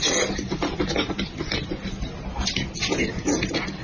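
Close-miked eating sounds of someone gnawing and sucking meat off a piece of braised sheep's head: irregular wet smacks, sucks and chewing clicks, loudest at the very start.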